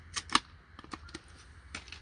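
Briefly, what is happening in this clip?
Irregular clicks and snaps of IC chips being pried off a circuit board with a hand tool and dropping into a plastic tub.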